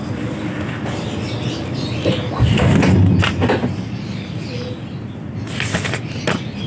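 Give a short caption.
Paper pages of a spiral-bound notebook being turned and handled: faint, scattered rustles and flaps.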